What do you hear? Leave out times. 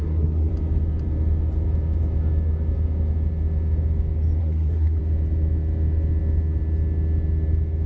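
Cabin noise inside an Airbus A319 climbing after take-off: a steady low rumble of the jet engines and the air rushing past, with a few steady hum tones above it.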